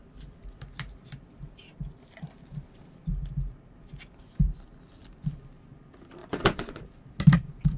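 Irregular light clicks and taps of plastic card holders being handled and set down on a table, with a few louder knocks near the end.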